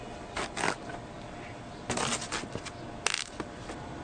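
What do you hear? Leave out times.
Short scraping, rustling sounds of fruit being cut and handled at a street fruit stall.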